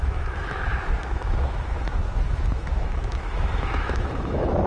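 Low steady rumble of an erupting volcanic vent fountaining lava, mixed with wind buffeting the microphone.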